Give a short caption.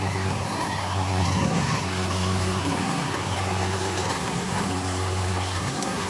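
Rice combine harvester's engine running steadily under load as the tracked machine cuts rice through soft mud.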